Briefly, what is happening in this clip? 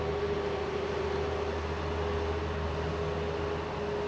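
Steady machinery hum: a constant pitched tone over a low drone, unchanging throughout.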